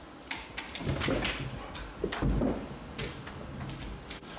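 An upholstered chair being carried in through a doorway and set down on the floor: a string of knocks and thumps, the heaviest about two seconds in.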